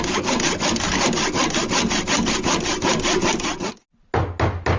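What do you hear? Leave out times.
Sawing sound: rhythmic back-and-forth rasping strokes, preceded by a few isolated clicks.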